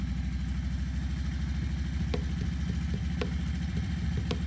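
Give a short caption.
Motorcycle engine running steadily at low speed, heard from the rider's seat behind the windshield.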